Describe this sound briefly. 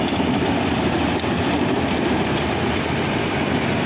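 A tractor-mounted combine harvester (a John Deere 5075 diesel tractor driving a Dasmesh combine) running at close range: engine and threshing machinery giving a loud, steady mechanical noise.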